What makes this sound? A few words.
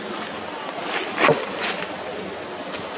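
forest ambience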